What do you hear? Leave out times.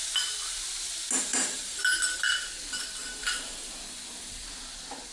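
Masala corn sizzling in a hot kadhai with freshly added lemon juice while being stirred with a metal spoon.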